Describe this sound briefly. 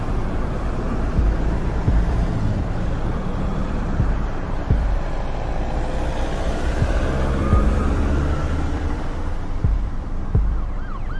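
New York street traffic: a steady wash of engines and road noise with a low rumble.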